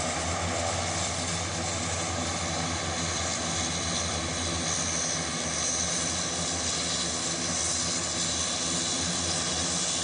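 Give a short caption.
CASA C-212 Aviocar's twin Garrett TPE331 turboprop engines running while the aircraft taxis in toward the stand: a steady propeller drone with a high turbine whine.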